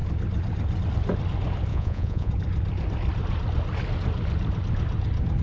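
Sailing yacht's engine running steadily under way: a continuous low rumble with a hiss above it.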